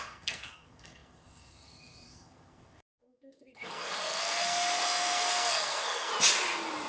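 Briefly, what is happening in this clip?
Electric balloon pump inflating a latex balloon.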